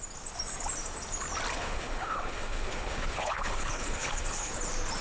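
Outdoor ambience by a lake: a steady low wind rumble with faint, scattered high chirps and one short call about two thirds of the way through.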